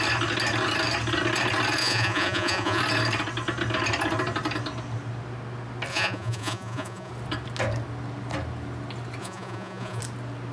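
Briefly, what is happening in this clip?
Honey extractor spinning frames of honeycomb in its stainless steel drum, a steady whirr with rattling.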